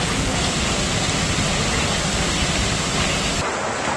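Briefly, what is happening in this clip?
Hailstones and heavy rain falling together onto a paved street and parked vehicles, a dense, steady hiss.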